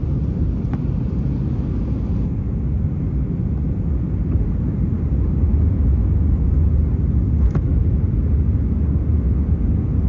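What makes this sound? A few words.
airliner cabin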